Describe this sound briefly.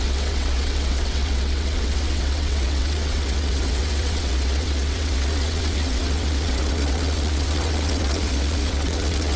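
Steady low rumble inside a moving car: engine and tyre noise heard from the cabin.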